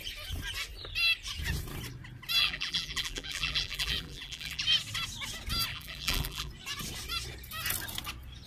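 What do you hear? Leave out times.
A colony of zebra finches calling, many short chirps overlapping throughout, with occasional brief low thumps.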